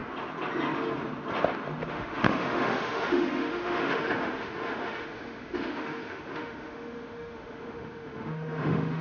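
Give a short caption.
Caterpillar excavator demolishing a masonry wall: its engine runs with a steady hum while the bucket breaks the wall.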